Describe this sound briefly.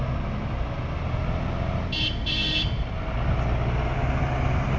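Iveco Stralis 310 truck's six-cylinder Cursor 8 diesel engine running at low speed while it is driven and manoeuvred.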